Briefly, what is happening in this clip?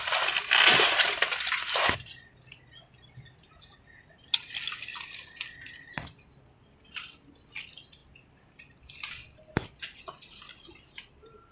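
Dry leaves, twigs and plant stems rustling and crackling as they are handled and pushed through.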